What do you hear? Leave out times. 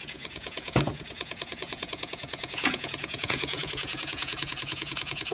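Small antique Radiguet vertical model steam engine running, ticking with each stroke and gathering speed, the beats coming faster and faster.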